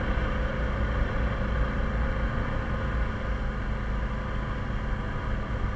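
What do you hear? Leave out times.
2020 Honda Rubicon ATV's single-cylinder engine running steadily while riding, with a continuous low rumble.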